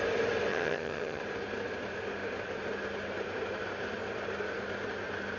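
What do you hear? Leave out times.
Milling machine running while a carbide-insert boring bar cuts a hole in a cast rocker arm.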